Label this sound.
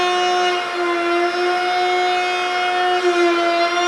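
router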